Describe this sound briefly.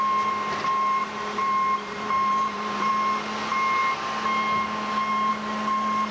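Rubber-tyred container gantry crane at work: its engine running steadily.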